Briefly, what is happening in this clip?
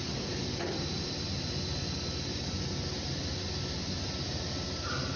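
HDPE plastic pipe extrusion line running: a steady machinery hum with a faint high whine.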